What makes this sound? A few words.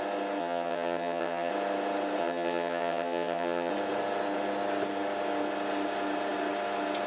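drill press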